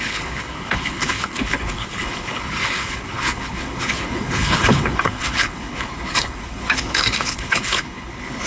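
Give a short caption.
Stones knocking and scraping against one another as they are handled and set into a dry stone wall: irregular sharp clacks with rubbing between them.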